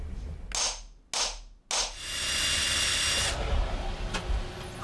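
Three sharp knocks about half a second apart, each cut off abruptly, followed by a steady high-pitched whir for about a second and a half, workshop handwork on a wooden jig block with steel parts.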